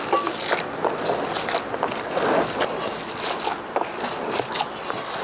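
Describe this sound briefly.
Minced beef meatball mixture being kneaded by hand in a plastic basin: a continuous, irregular run of squishes and slaps.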